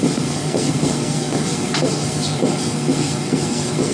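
Dry-erase marker writing on a whiteboard: a faint run of short strokes and taps as letters are written, with one sharper tick about two seconds in.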